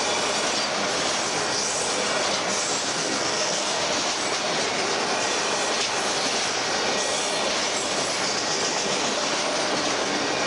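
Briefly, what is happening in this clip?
Union Pacific freight train, mostly enclosed autorack cars, rolling steadily past at close range: a loud, continuous rush of steel wheels on rail.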